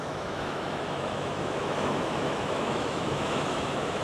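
Sea waves washing against a rocky coast in a steady surf, with wind on the microphone.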